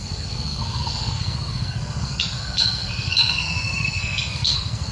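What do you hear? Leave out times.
Forest ambience: birds calling and chirping over a steady high-pitched insect drone.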